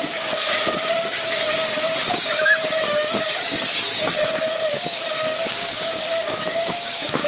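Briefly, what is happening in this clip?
Concrete pump running with a steady, slightly wavering whine while concrete is pushed through the delivery hose, with irregular knocks and clatter.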